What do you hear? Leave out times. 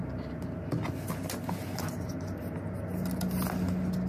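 Hands handling a phone and small packaged items on a wooden desk: a scatter of sharp taps and clicks.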